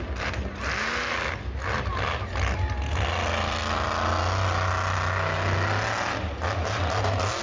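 Monster truck engine running loud, with a deep steady rumble and revs that rise and fall.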